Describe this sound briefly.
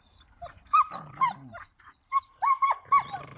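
Dogs yelping and whining while playing.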